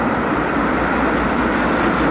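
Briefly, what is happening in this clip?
Steam locomotive hauling a passenger train approaching at speed, its running sound growing steadily louder as it nears.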